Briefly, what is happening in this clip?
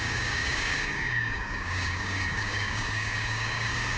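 Audi A4 2.0 TDI diesel engine pulling the car along, heard from outside at the rear with steady tyre and wind noise; the engine note shifts a few times as it falters through a gear change around 3,000 rpm, a hesitation the owner suspects comes from the intake swirl flaps.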